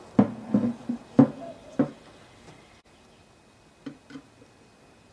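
About five sharp metal clunks as a car alternator's cast housing with its stator is handled and set down on a table. A little after four seconds come two light clicks of a screwdriver on the stator's retaining screws.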